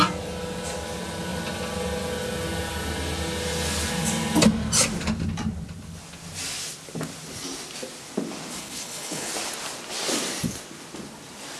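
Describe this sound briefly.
Old Otis traction elevator running.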